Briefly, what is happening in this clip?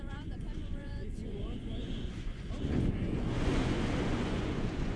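Wind of flight buffeting the microphone of a camera held out on a pole during a tandem paraglider flight, a steady low rush.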